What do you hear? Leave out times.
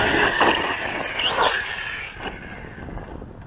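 Losi Lasernut U4 radio-controlled truck's brushless electric motor and drivetrain whining in repeated throttle bursts, the pitch rising as it accelerates and dropping away between bursts. There are about five bursts.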